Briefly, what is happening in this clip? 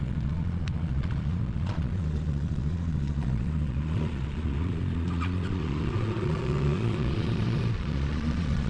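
Motorcycle engine running steadily while riding.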